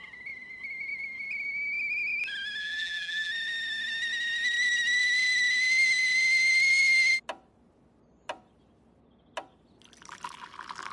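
Stovetop kettle whistling, climbing slowly in pitch and growing louder, then cut off suddenly about seven seconds in. Three sharp clicks follow about a second apart, and near the end water pours from the kettle into a mug.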